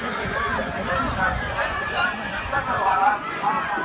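A large flock of sheep, many bleating over one another, with the scuffle of hooves on the ground and a crowd's voices mixed in.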